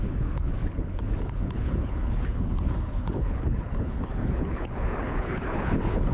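Steady wind buffeting the microphone of a bike-mounted camera while riding along a road, with a few faint high ticks.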